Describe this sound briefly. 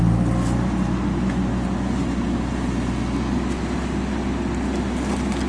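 Excavator engine running steadily with a post-pressing attachment, pushing wooden posts into the ground.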